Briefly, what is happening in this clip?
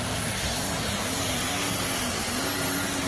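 A competition pulling tractor's engine running flat out, loud and steady.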